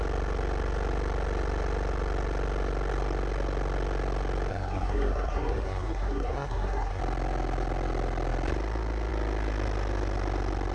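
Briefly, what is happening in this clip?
Yamaha SR400's single-cylinder four-stroke engine running steadily.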